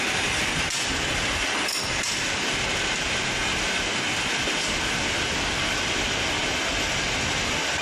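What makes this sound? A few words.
machinery noise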